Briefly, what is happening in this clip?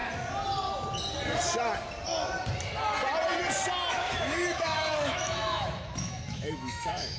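A basketball dribbled and bouncing on a gym's hardwood floor during play.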